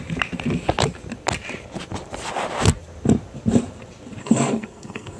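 Close handling noise: a string of irregular clicks and knocks with rubbing between them, the loudest knock about three seconds in.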